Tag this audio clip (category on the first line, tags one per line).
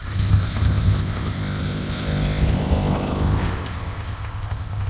Soundscapes > Urban
tires
passing
studded
Car